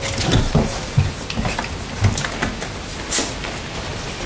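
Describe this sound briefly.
Schipperke puppies playing in a newspaper-lined pen: scattered scratching and rustling of paws on paper.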